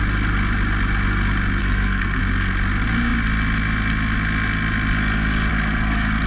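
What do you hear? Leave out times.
Motor vehicle engine running steadily while driving along a paved road.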